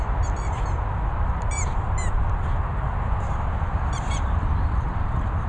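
A blue squeaky dog toy squeaking in a British bulldog's mouth as the dog bites down on it. It gives short high squeaks in quick clusters: several near the start, two around two seconds in, and a pair about four seconds in.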